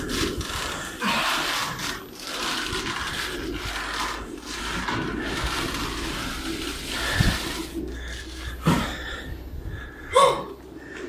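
A person breathing hard in gasps from exertion, with a few short knocks and brief vocal sounds in the second half.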